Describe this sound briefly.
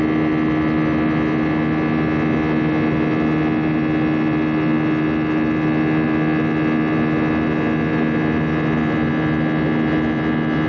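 Airbus A320 jet engines heard inside the cabin by the wing during the climb after takeoff: a loud, steady drone with several steady humming tones.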